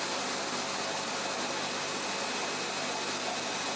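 Steady hiss with a faint hum: background room tone with no distinct event.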